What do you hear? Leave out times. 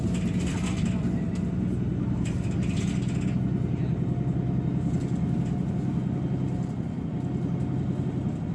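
Cummins ISB6.7 diesel engine and Voith DIWA automatic gearbox of a VDL DB300 Wright Gemini 2 double-decker bus heard from inside the saloon, running steadily under way with a faint whine above the engine note.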